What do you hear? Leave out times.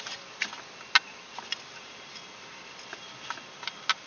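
Irregular light clicks and clinks of small marble mosaic tile pieces knocking against each other as they are handled and sorted.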